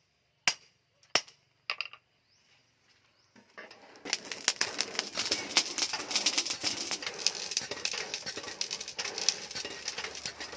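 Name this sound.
blacksmith hammer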